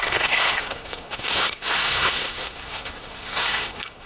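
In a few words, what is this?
sawing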